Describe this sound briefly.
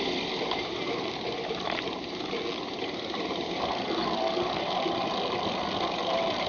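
Steady road and wind noise of a bicycle rolling along, heard from a camera mounted on the bike, with a few light clicks and rattles scattered through it.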